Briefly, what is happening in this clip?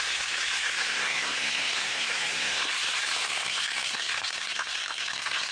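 Chicken pieces sizzling as they fry in hot oil in a wok, with utensils scraping and clicking against the pan.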